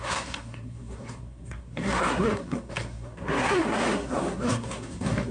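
Zipper on a fabric backpack being pulled shut, a rasping sound in two stretches, one about two seconds in and a longer one from about three and a half seconds, with fabric rubbing as the pocket is closed.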